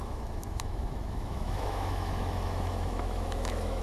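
BMW motorcycle engine running steadily under way, a constant low drone with rushing wind and road noise over it.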